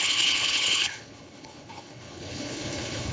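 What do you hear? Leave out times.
Electric tufting gun running as it punches yarn into the tufting cloth.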